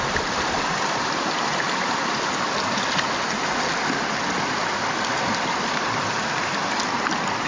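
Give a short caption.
A rocky mountain stream rushing steadily over stones.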